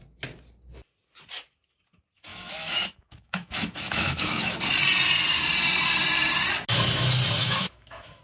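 DeWalt 18V XR cordless drill with a hole saw cutting a round hole through a board. After a few light clicks, the drill starts about two and a half seconds in with short bursts, then runs steadily with a whining pitch, dips briefly and stops about a second before the end.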